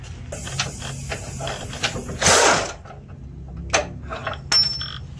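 Hand tools working on a car's front suspension: a ratchet clicks in quick ticks over a light hiss. About halfway through comes a short, loud rush of noise, and a few metal clicks follow near the end.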